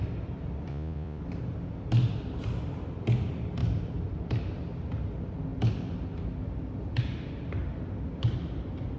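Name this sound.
footsteps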